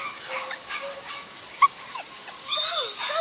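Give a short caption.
German Shepherd puppies, seven weeks old, whining and whimpering in short cries that slide up and down in pitch.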